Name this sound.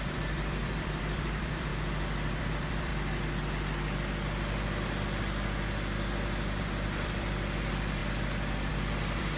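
diesel generator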